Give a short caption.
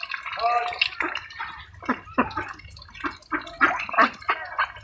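A flock of domestic ducks dabbling and slurping wet feed from a bowl: a rapid patter of wet bill-clicks and splashes.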